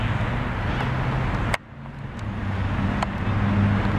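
Steady outdoor rumble and hiss, strongest in the low end, broken by a sharp click a little under two seconds in, after which the sound drops out sharply and builds back up over the next two seconds.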